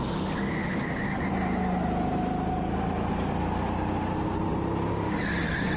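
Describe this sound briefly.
Indoor rental go-kart's motor heard onboard at racing pace, its pitch rising and falling with speed through the corners, with tyres skidding and squealing in the turns.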